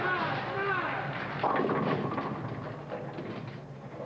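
Tenpin bowling ball hitting the pins about one and a half seconds in: a short clatter of falling pins that fades away, leaving the 2 pin standing.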